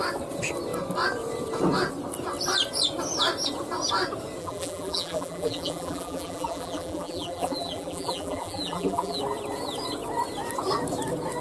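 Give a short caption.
Chickens clucking on and off throughout, mixed with many short, high, falling chirps. Close by, rabbits chew and rustle through cut grass blades, giving short crackly crunches.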